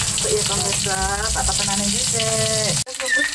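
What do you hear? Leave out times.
Pestle grinding and squashing chillies, shallots and shrimp paste in a cobek mortar for sambal terasi: wet scraping and crushing over a steady hiss.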